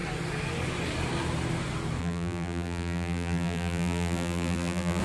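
A motor vehicle's engine running with a low steady hum, growing steadily louder as it draws nearer.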